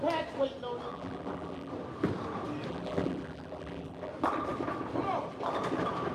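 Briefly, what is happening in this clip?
Bowling alley din: background voices, bowling balls rolling down the lanes and pins clattering.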